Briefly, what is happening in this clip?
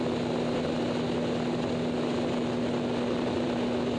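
Acroduster SA750 biplane's piston engine and propeller running steadily in flight, heard from the cockpit under a constant rush of air noise.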